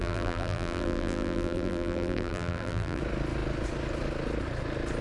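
KTM 690 Enduro's single-cylinder four-stroke engine running under way on a dirt road, its note shifting about halfway through. Tyre noise runs underneath, with small scattered clicks and rattles from the gravel surface.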